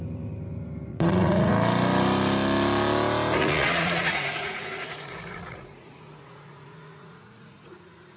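Ford Mustang launching from a drag-strip start line. A low engine rumble gives way suddenly, about a second in, to full-throttle acceleration with revs rising, then fades as the car pulls away down the track.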